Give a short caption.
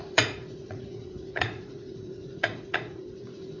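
Sharp, irregular clinks and knocks of crockery, about eight in all, as a whole fish is pressed and turned in flour on a ceramic plate by hand, over a steady faint hum.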